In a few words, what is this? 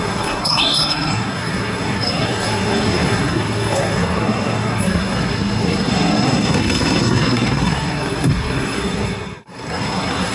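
traffic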